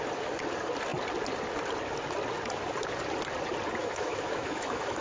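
Shallow river water trickling and lapping around a plastic gold pan as it is washed at the waterline, with a few faint clicks scattered through.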